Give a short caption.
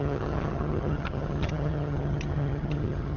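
A motor vehicle passing on the street.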